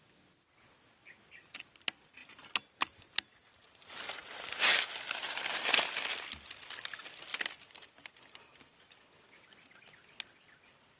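Rustling with a few sharp clicks, loudest in a swell from about four to seven seconds in, over a steady high-pitched insect drone.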